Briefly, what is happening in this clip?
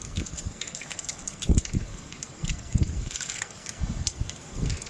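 Hailstones striking hard surfaces as many scattered, irregular sharp clicks, with intermittent low thumps and rumbles.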